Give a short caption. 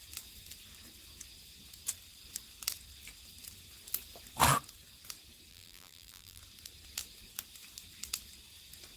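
Gizzard shad grilling over charcoal.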